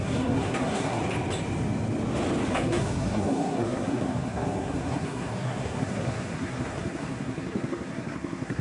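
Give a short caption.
NS VIRM double-deck electric intercity train running along the platform, growing louder as it comes close, with a rising electric whine and many sharp clicks from the wheels on the track.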